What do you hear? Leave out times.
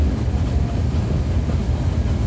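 Lillafüred State Forest Railway narrow-gauge train running, a steady low rumble of the wheels on the track.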